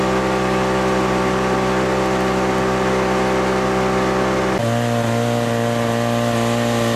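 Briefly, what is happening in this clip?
Portable fire pump engine running steadily at constant speed.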